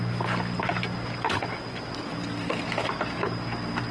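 Knife cutting and prying apart the thick spiky husk of a Monthong durian: scattered sharp clicks and cracks, the loudest about one and a half seconds in, over a steady low hum.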